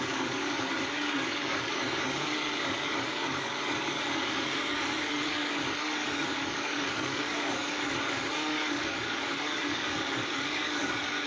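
Countertop blender running steadily at one speed with a hum, blending a liquid passion fruit mousse mixture.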